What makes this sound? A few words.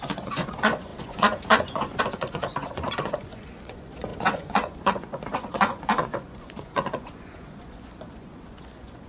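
duck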